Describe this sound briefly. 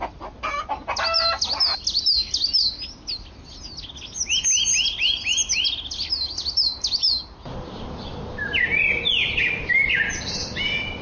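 Birds chirping throughout.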